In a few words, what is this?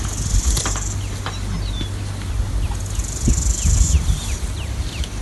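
insect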